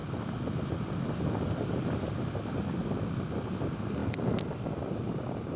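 Wind rushing over the microphone with road and engine noise from riding on a motorbike, dense and steady, with a couple of sharp clicks about four seconds in.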